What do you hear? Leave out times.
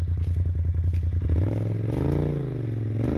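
Polaris RZR side-by-side engine revving in repeated bursts of throttle, its pitch rising and falling over and over as it crawls up rock ledges.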